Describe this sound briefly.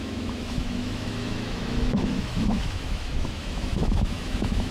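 Vehicle engine running steadily while driving, with wind noise on the microphone.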